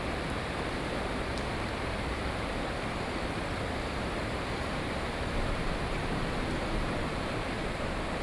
安農溪, 三星鄉大隱村 - Under the bridge
Sound streams, Under the bridge, Small village, Traffic Sound
Sony PCM D50+ Soundman OKM II
Yilan County, Sanxing Township, 大埔, 25 July 2014